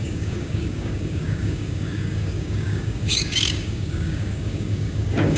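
Outdoor ambience with a steady low background rumble. A small bird chirps twice in quick succession about halfway through, and a short rustling swish comes near the end.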